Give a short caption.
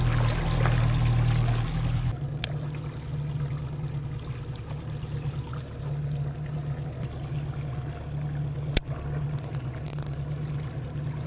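A 60 hp outboard motor running slowly, a steady low hum, under water rushing and splashing along the boat's hull.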